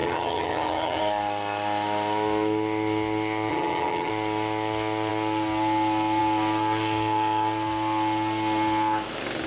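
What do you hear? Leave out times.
Echo 225 string trimmer's small two-stroke engine running steadily on its new carburetor and spark plug, its pitch wavering a little.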